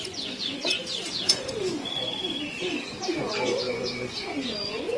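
Small birds chirping and tweeting, a busy run of quick, high, falling chirps, with faint voices underneath.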